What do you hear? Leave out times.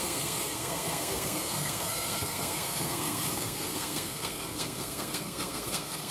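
Steam locomotive SR 34070 Manston, a Bulleid Battle of Britain class pacific, moving past close by with steam hissing, the sound fading as it draws away.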